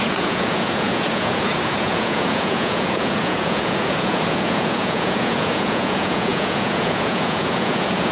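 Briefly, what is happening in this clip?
Steady rushing of a river, an even hiss of flowing water.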